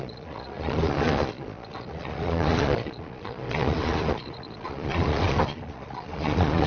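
Disposable flat mask making machine running in its production cycle: a steady mechanical clatter that swells with a rush of noise about every one and a half seconds.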